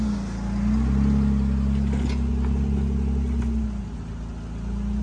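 Jeep Wrangler JK's V6 engine revving under load while it crawls up a rock ledge. The revs climb about half a second in, are held for a few seconds, drop back, then rise again before falling off sharply near the end.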